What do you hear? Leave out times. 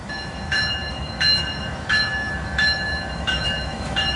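GEU-20 (GE U20C) diesel-electric locomotive passing slowly, its engine rumble growing louder as it comes closer.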